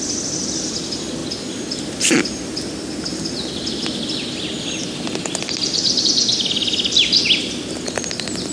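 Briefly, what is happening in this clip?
Black stork nestlings giving high, scratchy calls in bouts.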